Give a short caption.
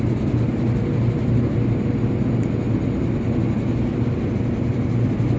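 Pencil lead scratching on sketchbook paper in continuous quick scribbling and shading strokes, over a low steady hum.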